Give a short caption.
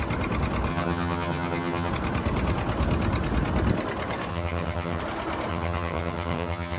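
John Deere 730 two-cylinder diesel tractor engine running steadily under load, pulling a disk harrow, heard from the operator's seat.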